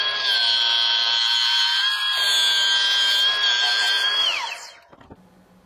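Angle grinder running with a steady high whine as its disc grinds the steel of a hand-forged axe head. Near the end the grinder is switched off and its whine falls in pitch and dies away.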